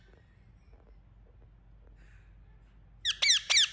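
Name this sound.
parakeet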